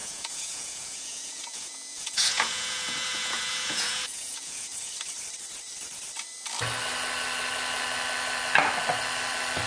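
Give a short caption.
Dremel Versa battery power scrubber, its spin brush running and scrubbing plastic toy parts in soapy water.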